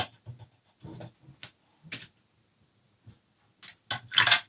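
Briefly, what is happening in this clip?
Paintbrush working at a watercolour palette and water pot: a string of short scrapes and taps.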